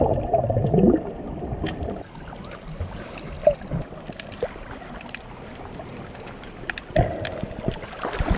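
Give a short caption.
Sea water sloshing and gurgling right at the microphone.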